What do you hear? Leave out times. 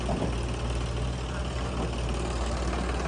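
Diesel engines of a JCB 3DX backhoe loader and a Sonalika tractor running steadily at low revs.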